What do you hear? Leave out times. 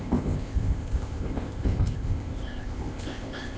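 Toronto subway train running through a tunnel, heard from inside the car: a steady rumble with occasional clacks of wheels over rail joints.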